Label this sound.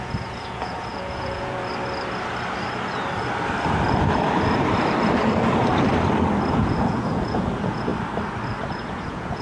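insect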